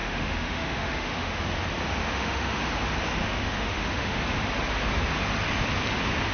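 Steady wind blowing across a handheld phone's microphone, with an unsteady low rumble and a constant rushing hiss.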